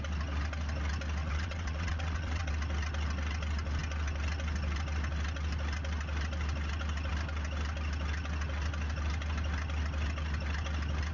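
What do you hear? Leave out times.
Preet 987 combine harvester's six-cylinder diesel engine idling steadily with its valve cover off.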